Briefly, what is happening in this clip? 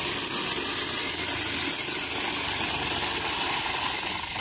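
Electric ice crusher shaving ice into a bowl.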